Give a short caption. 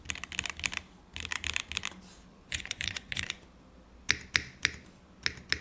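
Typing on the Kwumsy K3 mechanical keyboard.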